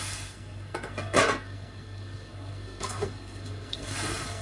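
Metal plate and utensil clanking against a steel wok as chicken wings go into boiling water. There are sharp knocks about a second in, the loudest just after, and another around three seconds, over a hiss that fades early.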